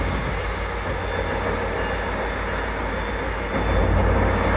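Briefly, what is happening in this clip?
Slow-moving train passing close by: Caltrain's F40PH diesel-electric locomotive towing a bilevel cab car and a new Stadler electric train set, with the engine running and steel wheels rolling on the rails.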